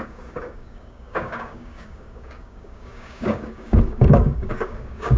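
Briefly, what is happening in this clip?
Kitchen clatter: scattered knocks and clunks.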